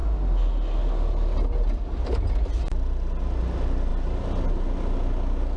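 Front loader's diesel engine running with a steady low drone, heard from inside the cab. The sound drops out for an instant about two and a half seconds in.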